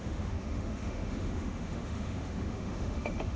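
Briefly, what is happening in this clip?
Steady running noise of a Volvo B9R coach at highway speed, heard from inside the driver's cabin: a low engine and road drone with wind noise over it.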